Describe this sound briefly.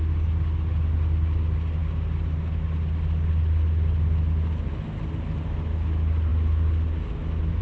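An engine running steadily at low revs, a deep hum that swells and dips slightly.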